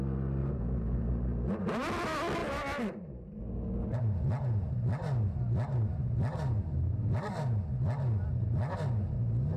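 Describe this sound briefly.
Radical SR8 sports-racing car's engine revving hard and pulling away.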